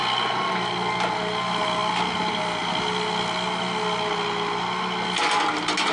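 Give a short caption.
Hitachi EX120 hydraulic excavator's diesel engine running steadily under load as it digs and moves soil, its tones shifting a little as the hydraulics work.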